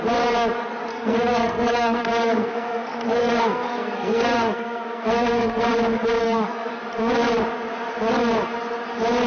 Soccer City, Johannesburg, Vuvuzela chant
Vuvuzela chant - holland vs Denmark:Darren, Brad, Jon and Nix get the crowd going
Johannesburg, South Africa, 15 June 2010